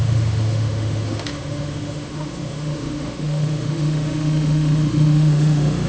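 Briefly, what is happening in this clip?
Small screwdriver working on a plastic thermostat housing, with a few sharp clicks and taps.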